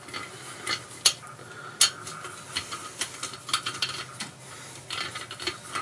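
Socket ratchet wrench clicking in irregular runs of small ticks as it works the cylinder head bolts loose on an air compressor pump, with a few sharper metallic clicks.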